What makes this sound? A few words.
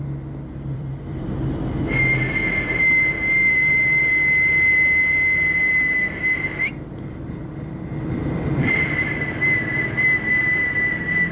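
whistle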